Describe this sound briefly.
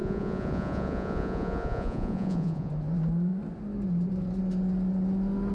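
Turbocharged race car engine heard from inside the cabin at full throttle, its revs climbing and dropping again and again through gear changes.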